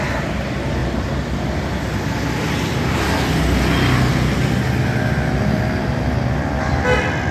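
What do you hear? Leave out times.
Traffic on a busy city road: motorbikes and cars passing.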